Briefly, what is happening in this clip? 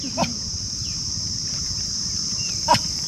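Insects droning in a steady high-pitched chorus, with two short sharp knocks.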